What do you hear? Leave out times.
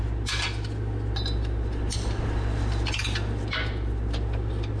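Steady low hum of two shop air conditioners.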